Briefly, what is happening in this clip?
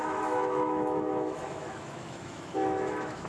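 Train horn sounding several notes together as a chord.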